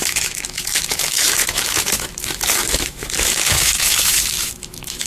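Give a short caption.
Trading card pack wrappers crinkling and tearing open as they are handled, in repeated bouts with short lulls between, and cards handled with a few light knocks against the table.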